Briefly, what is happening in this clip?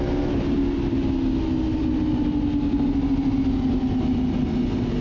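Sport motorcycle engine running at a steady cruise.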